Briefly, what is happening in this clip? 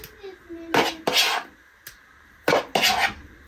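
Metal spoon scraping and knocking against a plastic mixing bowl while the last of a cream filling is emptied out.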